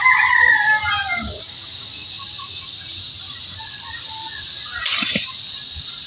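A rooster crows once, a call of under two seconds that falls in pitch at the end, over a steady high drone of insects with a short high chirp repeating every second and a half or so. A brief rustling thump comes about four and a half seconds in.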